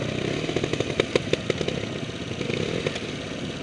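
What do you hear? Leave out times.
Trials motorcycle engines running at low speed on rough ground, rising and falling with the throttle. A few sharp knocks come through.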